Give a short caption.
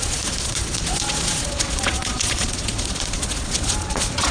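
Pile of dry branches and brush burning, crackling with sharp, irregular pops. Faint short tones gliding a little in pitch sound in the background.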